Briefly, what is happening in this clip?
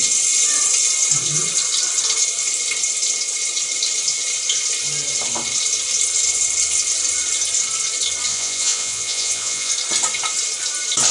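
Tap water running steadily into a sink while hands work in a steel bowl.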